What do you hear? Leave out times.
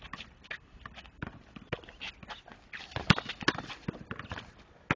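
Basketball bouncing and footsteps on a court, heard as a string of irregular thuds and taps.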